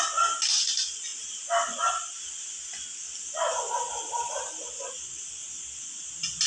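A dog barking and yipping in short bursts, several times.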